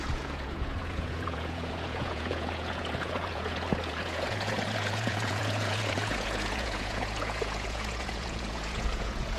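Running water of a small creek, a steady rushing trickle that swells slightly in the middle.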